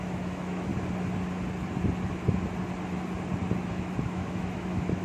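Steady machine hum, like a fan, with one low steady tone, and a few light knocks as a steel bowl scoops whey out of a muslin-lined basin of freshly curdled chhena.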